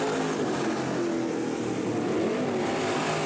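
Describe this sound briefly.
A pack of dirt late model race cars, V8 engines running hard around the oval, loud and steady, the engine pitch rising and falling as the cars accelerate and lift through the turns.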